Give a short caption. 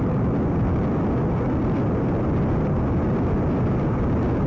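Loud, steady wind noise on the microphone of a camera carried on a moving bicycle, with a steady low hum beneath it.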